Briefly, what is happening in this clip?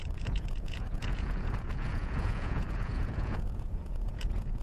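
Wind noise from airflow buffeting the microphone of a camera mounted on an RC glider gliding with no motor running: a loud, steady low rumble and hiss with scattered faint ticks.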